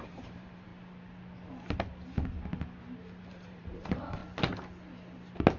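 Taps and knocks of a thick cardboard board book being handled and opened close to the microphone: a scatter of short knocks from about one and a half seconds in, the loudest near the end.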